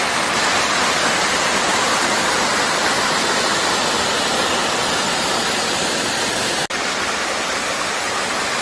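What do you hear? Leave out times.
Waterfall rushing steadily, a constant wash of falling water. Its loudness and tone change abruptly a few times.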